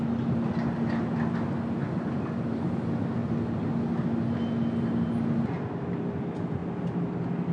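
Steady outdoor urban background rumble with a low steady hum; the hum shifts to a higher pitch about two-thirds of the way through.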